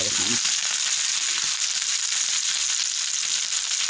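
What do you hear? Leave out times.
Thin-cut pork slices sizzling steadily in a hot flat pan over a wood fire, a continuous frying hiss.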